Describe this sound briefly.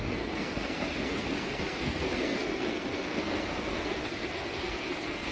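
Strong storm wind rushing steadily through trees and buffeting the microphone.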